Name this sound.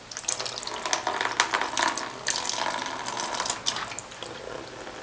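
liquid pouring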